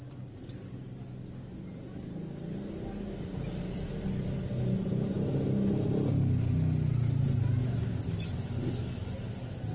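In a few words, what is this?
lovebird chicks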